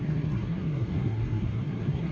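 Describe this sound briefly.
Jet airliner cabin noise during descent: a steady drone of engines and rushing air, with a low even hum and no changes.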